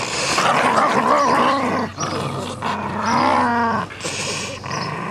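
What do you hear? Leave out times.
Jack Russell terriers growling in play as they tug at a soft toy rabbit, the growling rising and falling with only short breaks.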